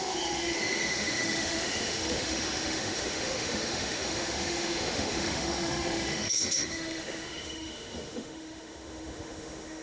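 ÖBB electric multiple-unit train running past on the station tracks, a steady rumble with a constant whine over it. About six seconds in there is a sharp double clink, and then the noise fades as the train moves away.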